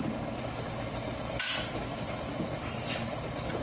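A steady low mechanical hum in the kitchen, with one short clatter of kitchenware about one and a half seconds in as the French press lid and spoon are handled.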